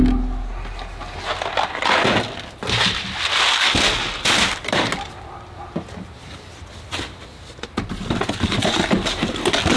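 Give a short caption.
Gear and boxed supplies being handled and packed into an aluminium storage case.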